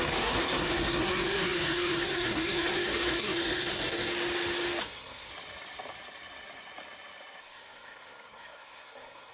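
Cordless drill spinning a 3D-printed ducted-fan rotor on its ball bearing: a steady motor whine that stops abruptly about four and a half seconds in, leaving a faint hiss.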